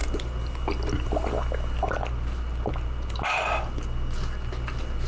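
A man drinking from a small plastic water bottle: soft gulps, swallows and small mouth clicks, with one short breathy rush of sound a little past halfway.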